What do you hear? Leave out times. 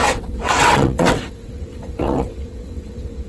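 Rotary cutter slicing through stitched fabric squares along a clear quilting ruler on a cutting mat, heard as a string of short scattered scrapes and rustles with a few soft knocks as the ruler and fabric are handled.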